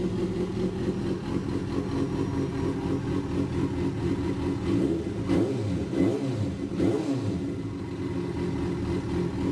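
Yamaha FZ6's 600 cc inline-four idling through an aftermarket LeoVince Evo II SBK carbon-fibre dual exhaust, given a few quick throttle blips around the middle, then shut off near the end.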